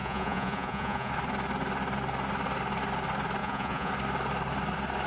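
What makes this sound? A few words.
helicopter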